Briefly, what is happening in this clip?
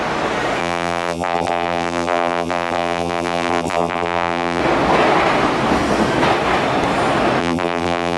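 Odakyu Romancecar limited express train running into an underground platform and slowing: steady wheel rumble echoing off the station walls.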